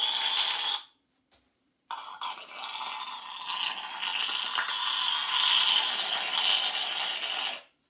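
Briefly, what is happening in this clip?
Half-litre cream whipper siphon, charged with gas cartridges, dispensing foam: a short burst.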